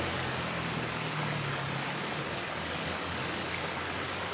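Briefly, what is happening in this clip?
Steady rush of a river's water babbling.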